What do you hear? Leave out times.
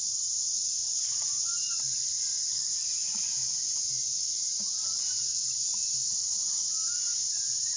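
Steady high-pitched drone of forest insects, with many short rising calls scattered over it.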